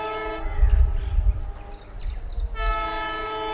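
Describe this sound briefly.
Air horn of approaching twin WDG 3A ALCo diesel locomotives sounding two long multi-tone blasts, with a low rumble between them.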